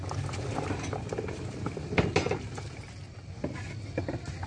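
Diced yuca, potato and ñame tipped from a plastic bowl into a large metal pot of boiling broth: a run of splashes and plops, loudest about two seconds in, over the bubbling of the broth.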